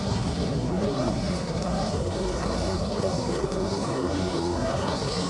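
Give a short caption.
Offshore racing powerboat running at high speed as it passes, its engines a loud, steady drone over the hiss of water and spray.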